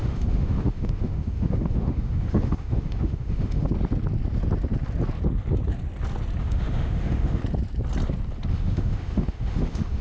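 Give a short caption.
Heavy wind buffeting on an action camera's microphone during a fast mountain-bike descent, with the tyres running over a rough dirt trail and many small rattles and knocks from the bike.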